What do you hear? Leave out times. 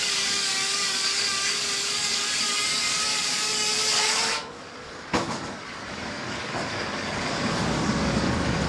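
Steam-powered circular sawmill running.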